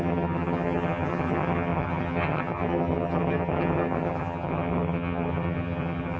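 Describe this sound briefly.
Cat 390F excavator's C18 diesel engine running steadily under load while its hydraulic demolition crusher grinds and breaks reinforced concrete. Crunching rubble with several sharp cracks of breaking concrete.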